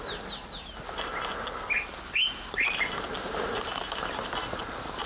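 Wild birds calling: a quick run of short, high descending chirps, then three louder chirps about one and a half to two and a half seconds in.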